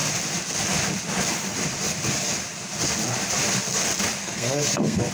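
Plastic bubble wrap crinkling and rustling as hands pull at a tightly wrapped parcel.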